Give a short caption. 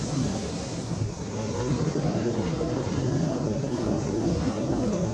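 Heavy storm surf from a cyclone-whipped rough sea, waves breaking and washing over rocks in a continuous rush, with gusty wind buffeting the microphone.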